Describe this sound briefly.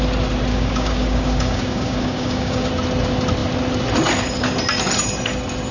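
Handheld concrete vibrator running with a steady hum.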